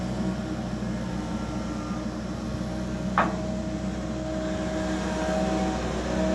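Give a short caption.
Komatsu PC200LC hydraulic excavator working: its diesel engine runs steadily under load while a hydraulic whine rises and falls as the boom, arm and bucket move.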